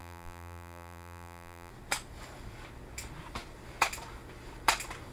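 Several sharp clicks and knocks at uneven intervals, starting about one and a half seconds in, over a low steady hum: targets being handled and set up on a shelf.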